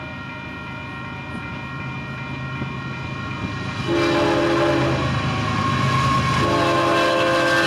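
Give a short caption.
Union Pacific diesel freight locomotive sounding its horn for a grade crossing: five blasts, the fourth shorter.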